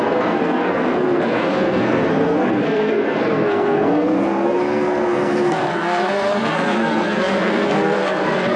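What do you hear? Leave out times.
Several sprint car engines racing on a dirt speedway oval, their pitches rising and falling and overlapping as the cars lap the track.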